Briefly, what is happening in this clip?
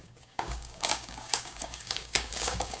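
Foil trading-card pack crinkling as it is picked up and handled, with scattered short crackles.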